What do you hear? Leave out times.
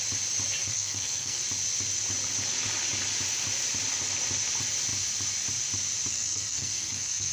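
Puris deep-frying in hot oil in an iron kadai: a steady sizzle with fine crackling.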